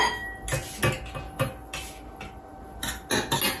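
Glass jar and small steel saucepan clinking as sugar is put into the pan for caramel: about five sharp clinks, the first ringing briefly.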